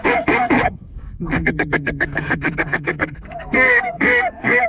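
Mallard duck calls blown in quick quacking runs. A short run of quacks comes first, then a very fast, even feeding chatter of short notes, then louder single quacks near the end.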